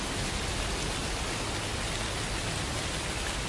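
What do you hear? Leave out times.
Steady, even hiss like rain, with no rhythm or pitch.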